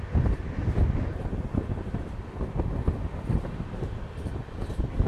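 Running noise of an Indian Railways sleeper-class coach in motion, heard at the open coach door: the wheels rumble and clatter on the track, with wind buffeting the microphone.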